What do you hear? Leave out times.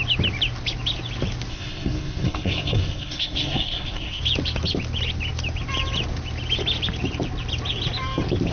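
A crowded brood of two-day-old Pekin, Rouen and Muscovy ducklings peeping without pause, many short high chirps overlapping, over a steady low hum and a few soft knocks.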